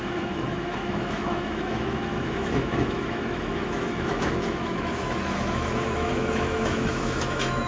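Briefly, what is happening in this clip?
Colour office photocopier making a copy: a short beep as Start is pressed, a couple of clicks.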